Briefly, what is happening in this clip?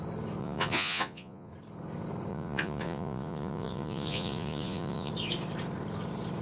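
Tap water running steadily over a hot pressure cooker's lid in a sink. It cools the cooker so its pressure drops and the lid can be opened quickly.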